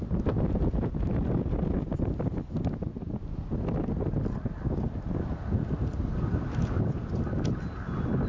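Wind blowing across the camera microphone: a loud, steady low rush that flutters with the gusts. It cuts off abruptly just before the end.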